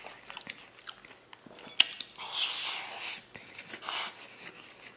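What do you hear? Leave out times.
A person biting and chewing mouthfuls of red-braised lamb rib meat with rice, in clusters of chewing clicks and smacks with louder bites now and then.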